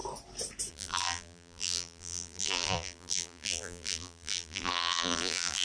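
Close-miked eating sounds: wet chewing and slurping of noodles and soup, with small clicks of forks and spoons against bowls and plates. A longer slurp comes about four and a half seconds in.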